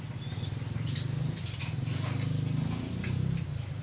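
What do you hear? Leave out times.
Wet cats licking and grooming their fur, with many small sharp licking clicks.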